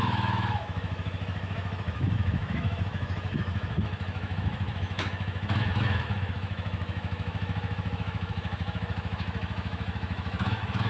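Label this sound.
motorcycle engine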